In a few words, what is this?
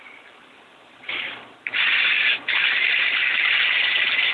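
toy motor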